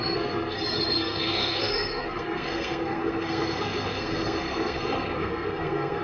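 KiHa 11 diesel railcar with its Cummins engine, heard from inside the car while running. A steady low drone runs throughout. The wheels squeal high-pitched against the rails from about half a second in until about two and a half seconds, and a brighter hiss follows in the middle.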